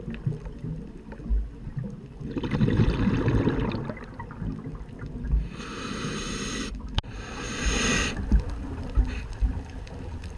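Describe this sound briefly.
Scuba diver's breathing underwater.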